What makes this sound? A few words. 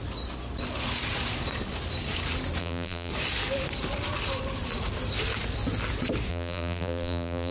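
plastic gloves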